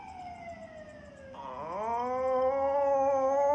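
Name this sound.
dog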